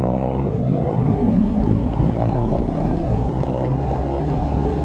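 Honda CG 125 SE's single-cylinder OHV four-stroke engine running under way. The engine note drops, then climbs again about a second in and settles into a steady pull.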